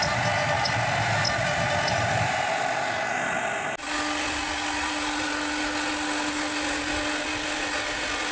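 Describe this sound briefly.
CNC router spindle running and cutting wood: a loud, steady machine noise.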